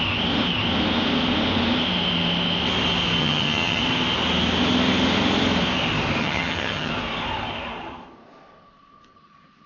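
Homemade belt grinder running with a steady high whine while a spring-steel knife blade is ground on the belt, sparks flying. The grinder is then switched off: near the end the whine falls in pitch and fades out over about two seconds as it spins down.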